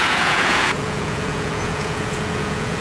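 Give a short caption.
Steady machine hum with a loud rushing hiss of air over it.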